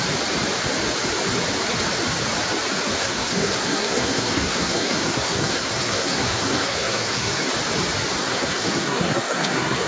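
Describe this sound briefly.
Steady rush of a rocky stream running.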